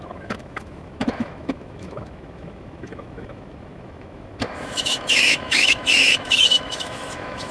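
Metal lathe: scattered clicks and knocks of work at the machine, then about two thirds in the lathe starts and runs with a steady whine, with several short, loud, harsh bursts over it.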